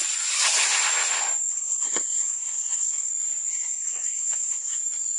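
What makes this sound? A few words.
insects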